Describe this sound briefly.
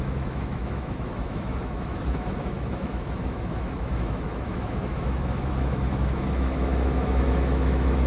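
Peterbilt 379 semi truck's diesel engine running on the road.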